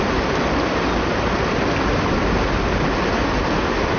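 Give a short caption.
Steady rush of a river flowing over a stony bed.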